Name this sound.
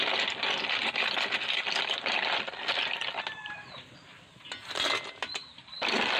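seashells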